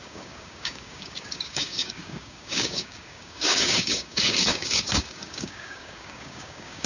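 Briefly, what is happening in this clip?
Scattered faint knocks and scuffs.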